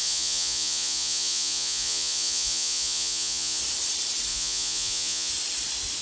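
Steady, even hiss, strongest in the high range, with no distinct strokes or knocks; it eases slightly near the end.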